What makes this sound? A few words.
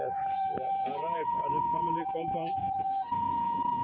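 siren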